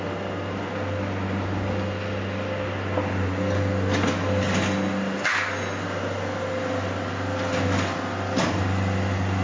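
A steady low mechanical hum with a few fainter steady tones above it, broken by a handful of short knocks and clicks from about three and a half to eight and a half seconds in.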